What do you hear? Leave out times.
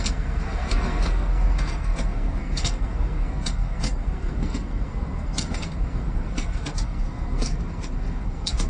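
Steady low vehicle rumble, with many faint clicks scattered irregularly through it.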